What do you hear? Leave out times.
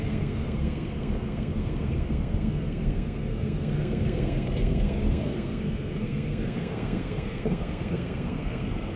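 Steady road and engine noise of a car driving in city traffic, heard from inside the car.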